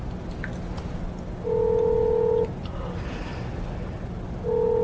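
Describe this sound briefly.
Telephone ringback tone heard through a phone handset.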